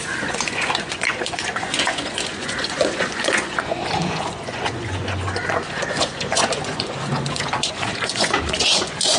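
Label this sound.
dog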